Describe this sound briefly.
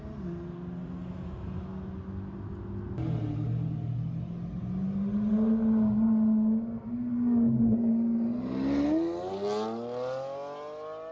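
Supercar engine accelerating hard at full throttle, its pitch climbing and dropping back at each of several quick upshifts.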